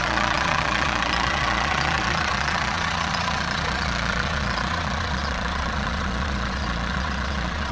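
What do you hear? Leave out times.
Engine of a 1985 Kalmar DB 4-500 four-tonne forklift running steadily as the truck is driven about.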